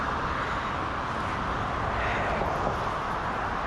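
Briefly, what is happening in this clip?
Steady road traffic: cars driving past on the adjacent road, a continuous hiss of tyres on asphalt over a low rumble.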